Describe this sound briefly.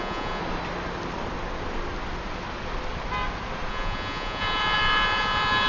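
Street traffic with a car horn sounding.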